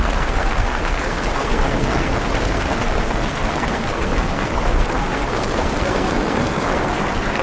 Zhiben, Taitung City - The sound of water
Sound of the waves, The sound of water, Zoom H6 M/S